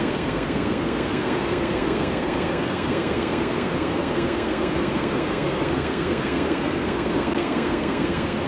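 Steady rush of falling water, an even hiss that does not change.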